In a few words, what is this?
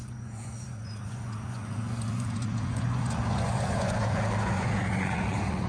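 vehicle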